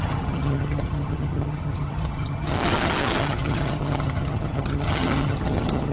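A steady low rumble with a short, loud rush of noise about two and a half seconds in and a fainter one near the end.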